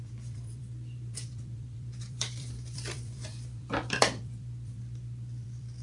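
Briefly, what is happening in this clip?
Card stock being handled and slid into a paper envelope pocket: a few short, crisp paper rustles and taps over a steady low hum.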